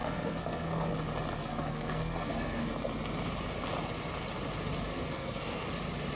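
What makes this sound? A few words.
truck engine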